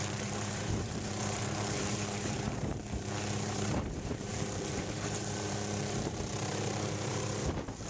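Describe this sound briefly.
MD 500-series light helicopter running on the ground with its turbine engine and rotor turning: a steady mechanical hum and whine.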